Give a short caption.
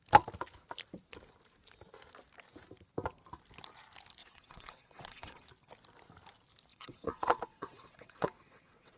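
Wet squelching and slapping of raw whole chickens being rubbed with marinade by hand on a steel tray, with a few sharper knocks as the birds are lifted and set back down.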